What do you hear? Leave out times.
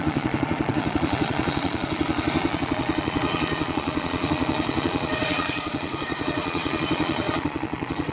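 Engine-driven mobile circular saw bench running steadily, its large blade ripping a waru log into thin battens. The engine's drone holds steady while the high cutting noise of the blade in the wood comes and goes as each pass is fed through.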